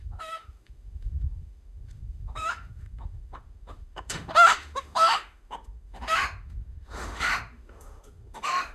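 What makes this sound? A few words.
poultry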